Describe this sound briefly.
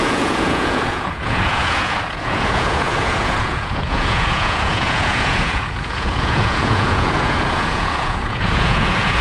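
Ski edges carving and scraping across firm groomed snow: a crisp hiss that swells and fades with each turn. Underneath is a steady low rumble of wind on the microphone.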